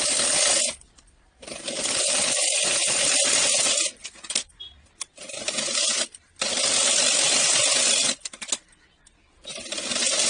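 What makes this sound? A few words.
sewing machine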